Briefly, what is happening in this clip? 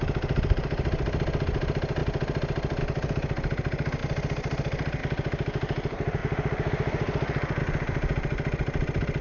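Motorcycle engine idling steadily while stopped.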